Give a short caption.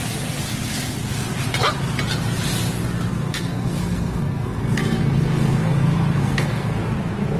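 Metal spatula clinking and scraping against a steel wok as wet fried noodles are stirred, with several sharp clinks, over sizzling and a steady low hum.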